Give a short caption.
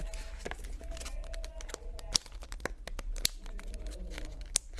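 Plastic packaging of a wrapped cake being torn open and handled: a dense run of sharp crinkles and crackles.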